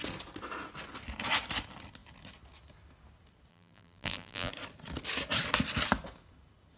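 A 55-day-old kitten's claws scratching at cardboard as it climbs over a box's edge, in two bouts of rapid scratching, the second starting about four seconds in.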